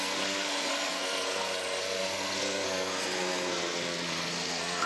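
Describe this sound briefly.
Diesel semi-truck engine pulling hard under full load against a weight-transfer sled.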